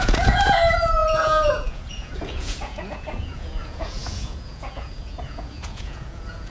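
A rooster crows once: a single long crow of nearly two seconds, sagging a little in pitch at the end. After it come only faint clicks and rustles.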